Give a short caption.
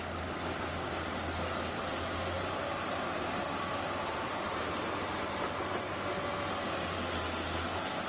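Nordberg mobile crusher running as it crushes brick and concrete demolition rubble: a continuous loud clattering rumble over its diesel engine.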